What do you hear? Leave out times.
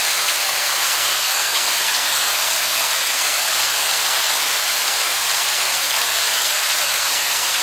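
Water pouring and dripping onto wet rock: a steady, even hiss with no breaks, like heavy rain.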